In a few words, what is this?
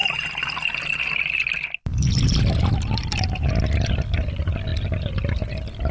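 water pouring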